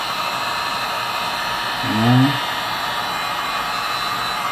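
Electric heat gun running steadily with a constant blowing hiss as it heats a vinyl decal to soften it. A man's voice makes a brief sound about one and a half seconds in.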